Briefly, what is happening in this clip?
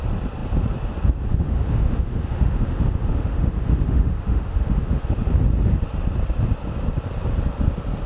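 Honda Africa Twin CRF1000L's parallel-twin engine accelerating.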